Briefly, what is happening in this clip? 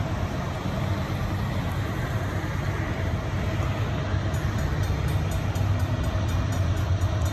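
Low rumble of an approaching diesel freight train, growing steadily louder.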